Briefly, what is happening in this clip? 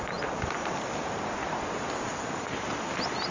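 Dusk insect ambience: a steady high-pitched insect drone with short rising chirps repeating.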